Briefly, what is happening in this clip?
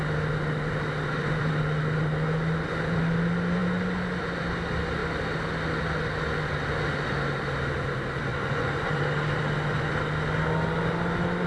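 Sport motorcycle engine running at steady moderate revs while riding. Its note rises and falls gently a few times with the throttle, under continuous wind and road noise.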